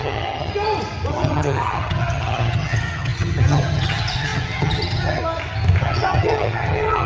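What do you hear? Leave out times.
Basketball bouncing on a hardwood gym floor, with voices echoing in a large gymnasium.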